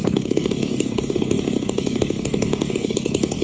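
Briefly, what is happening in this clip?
Two-stroke chainsaw left idling steadily close by while nobody cuts with it.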